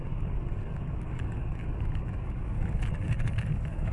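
Steady rumble of a vehicle driving, heaviest in the low end, with a few faint ticks.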